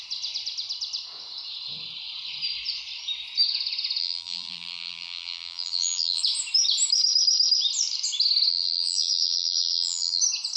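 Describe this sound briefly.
A chorus of small birds chirping and trilling.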